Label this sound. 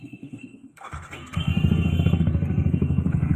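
motorcycle engine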